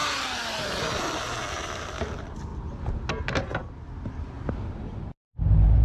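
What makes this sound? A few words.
electric drill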